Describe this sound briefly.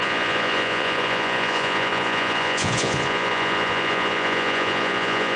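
Metal lathe running, a steady mechanical hum with several steady tones.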